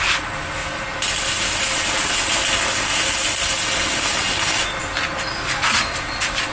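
Stick welding arc crackling steadily for about four seconds as a weld is run on a steel frame, starting about a second in and cutting off abruptly. A few sharp taps come before and after it.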